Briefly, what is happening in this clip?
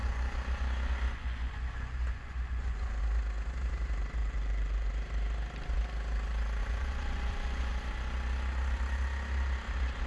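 Kart engine heard on board at racing speed.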